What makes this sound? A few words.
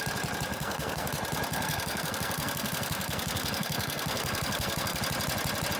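small engine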